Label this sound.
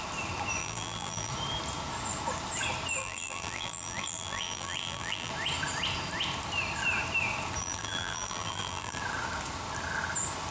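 turkey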